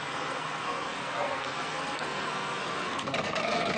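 Pickup truck engine running at low speed. About three seconds in, a louder, steady engine or machine hum with a whining tone sets in and holds.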